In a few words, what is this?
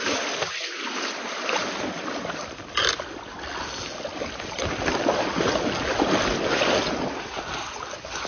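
water splashing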